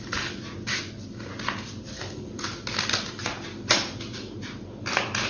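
Small scissors snipping through stiff green paper: a run of faint, irregular snips, about two a second, the loudest about four seconds in.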